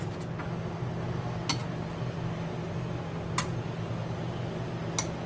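Metal kitchen tongs clinking three sharp times, about two seconds apart, while picking cooked prawns from a metal tray, over a steady low hum.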